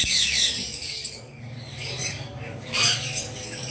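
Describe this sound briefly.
Lovebird screeching over and over in harsh, rapid squawks while held for a beak trim with a nail clipper. The calls come in runs.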